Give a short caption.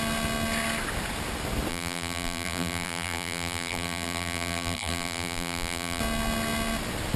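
Water lapping faintly around an inner tube drifting on a lazy river.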